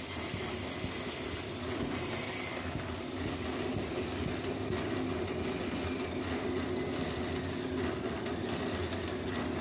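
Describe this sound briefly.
A machine running steadily, a continuous mechanical drone with a rattling texture.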